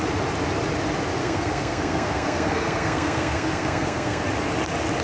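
Floodwater rushing over a submerged concrete road, a steady deep rush of water that does not let up.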